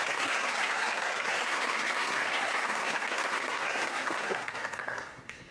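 Theatre audience applauding, a dense patter of many hands clapping that dies away about five seconds in.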